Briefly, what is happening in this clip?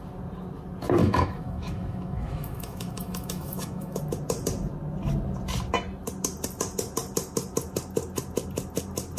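Flour being sifted through a fine wire-mesh sieve over a stainless steel bowl.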